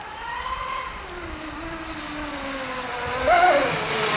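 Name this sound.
RC boat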